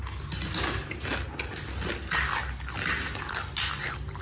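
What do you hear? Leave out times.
Small kitchen knife chopping onion on a steel plate: a string of irregular short cuts, the blade clicking against the metal.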